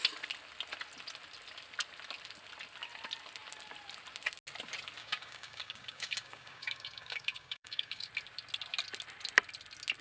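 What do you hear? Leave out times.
Eggs frying in hot oil in a wok: a steady crackling sizzle with many small sharp pops.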